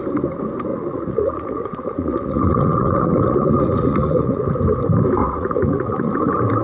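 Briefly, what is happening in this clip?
Scuba regulator breathing underwater.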